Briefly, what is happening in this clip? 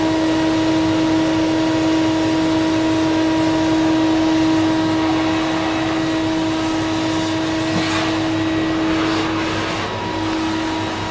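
A hammer drill and a vacuum cleaner running together, a loud steady machine drone with a deep hum.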